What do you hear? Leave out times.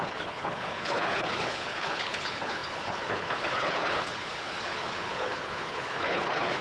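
Hydraulic excavator running steadily while demolishing a brick building, with repeated sharp crashes and clanks of brick, timber and debris breaking and falling, a dozen or so spread through.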